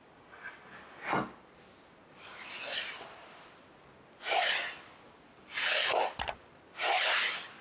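Wooden spline jig sled slid back and forth over a router table, wood rubbing on wood in five strokes. A knock about half a second in and a sharp double click about two-thirds through.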